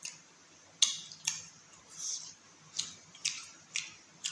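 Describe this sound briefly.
Eating sounds from rice and chicken curry eaten by hand: a string of short crackles and wet clicks as crushed papad and rice are mixed with the fingers and chewed.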